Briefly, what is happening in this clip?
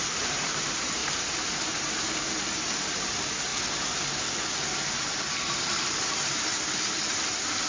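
Vintage Märklin H0 model trains running on metal M-track: a steady rushing, hissing rattle of wheels rolling on the pressed-steel rails, with a faint steady whine.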